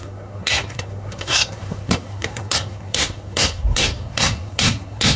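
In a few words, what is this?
hammer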